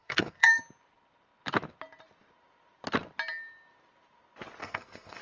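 Three sets of sharp knocks, each with a short metallic ring, about a second and a half apart, then a quick run of footsteps crunching through dry leaf litter near the end.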